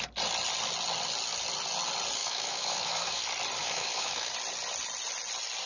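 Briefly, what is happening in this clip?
A power tool with a socket on an extension spins a 10 mm nut loose. A few faint clicks come first.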